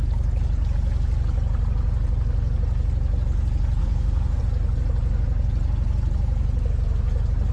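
Fishing boat's engine running steadily, a low, fast, even throb, with water washing against the hull.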